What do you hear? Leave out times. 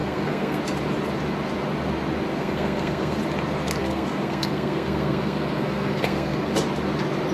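Steady low mechanical hum of a ventilation fan, with a few faint, sharp clicks spread through.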